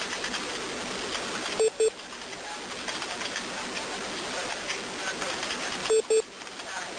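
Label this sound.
phone tone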